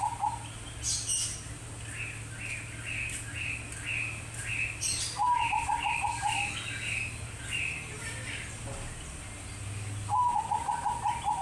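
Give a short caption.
Bangkok-type zebra dove (perkutut) cooing.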